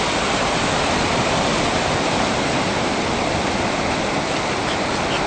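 Ocean surf washing onto a beach, a steady rush of noise that cuts off suddenly near the end.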